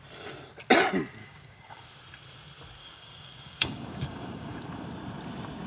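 A large pot of ground meat frying in bacon fat, sizzling steadily while it is stirred with a wooden spoon. There is a cough about half a second in. A sharp clack comes near the middle, after which the sizzle is louder.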